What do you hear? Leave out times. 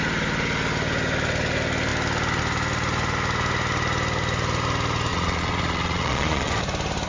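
Single-cylinder diesel engine of a công nông farm vehicle running hard under load as it pulls through deep mud: a steady, fast knocking chug.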